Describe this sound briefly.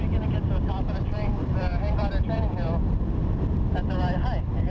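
Wind rushing over the camera microphone of a paraglider pilot in flight: a loud, steady low rumble that does not let up.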